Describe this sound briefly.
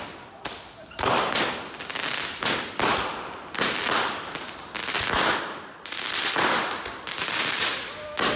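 Consumer fireworks and firecrackers going off in a street: a run of sharp, echoing bangs.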